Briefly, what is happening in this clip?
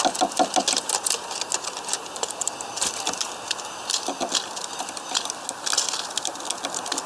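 Small birds, a blue tit and great tits, pecking at a mesh feeder and clambering on its perches: a continuous run of quick, irregular taps and scratches.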